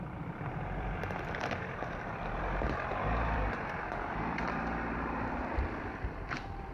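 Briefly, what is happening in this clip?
Ford Ranger Raptor pickup driving slowly past on a rough dirt trail, its engine running low and growing louder as it passes.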